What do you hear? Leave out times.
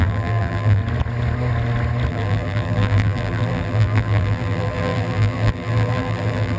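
Race boat's engine running hard at a steady high speed, its pitch wavering slightly, over the rush of water and wind at the onboard camera.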